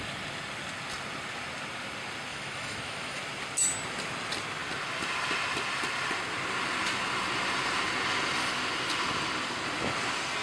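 Concrete mixer truck engine running steadily at a road-works site, with one sharp click about three and a half seconds in.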